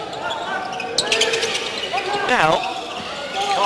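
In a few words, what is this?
basketball game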